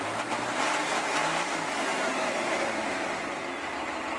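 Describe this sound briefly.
Cummins 12-valve diesel in a 1989 Chevy pickup, started warm.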